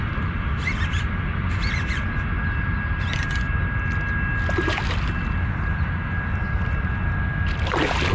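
Hooked redfish thrashing at the surface beside a kayak: a handful of short splashes, the loudest near the end as the fish comes close, over a steady low rumble and a thin steady whine that stops about six and a half seconds in.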